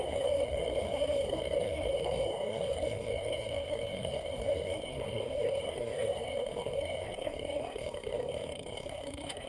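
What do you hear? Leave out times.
Wind and riding noise picked up by a handlebar-mounted camera on a cyclocross bike rolling over grass.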